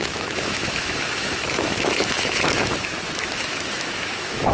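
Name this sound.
wind and rain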